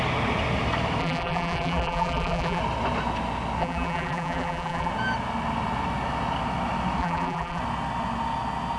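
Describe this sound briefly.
John Deere 6900 tractor's six-cylinder diesel engine running steadily under load while pulling a corn planter.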